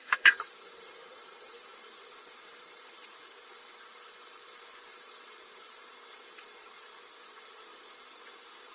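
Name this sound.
wok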